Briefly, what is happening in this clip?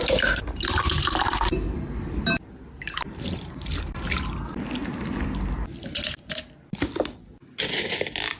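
Food-preparation sounds.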